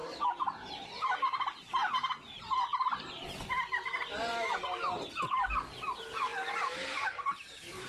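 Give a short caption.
Domestic tom turkey gobbling over and over while in full strut display, with chickens and chicks calling around it.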